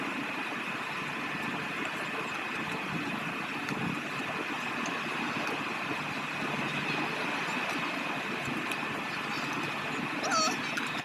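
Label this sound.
ambience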